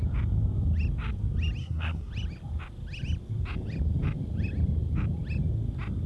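Brazilian teal calling: a rapid series of short, sharp notes, two or three a second, with a brief pause near the middle, over a steady low rumble.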